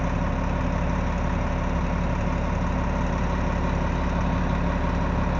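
Diesel engine of a Volvo articulated hauler converted to pull log trailers, running steadily with an even low hum that holds its pitch.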